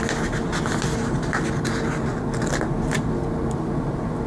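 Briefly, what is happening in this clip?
Paper handling: a sheet of planner stickers and sticky notes rustling and crinkling as they are moved and pressed onto the planner pages.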